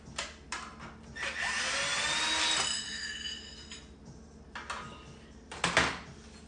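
Cordless drill driving a screw into the cart's wooden shelf for about a second and a half, its motor whine rising in pitch as it spins. Several sharp knocks of the metal and wood parts being handled come before and after, the loudest near the end.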